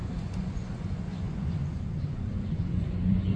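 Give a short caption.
An engine running with a low rumble.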